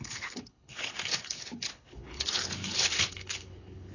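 Baking paper crinkling and rustling in irregular bursts as hands press and shape a ring of sweet bread dough on a baking tray. A low steady hum starts about halfway through.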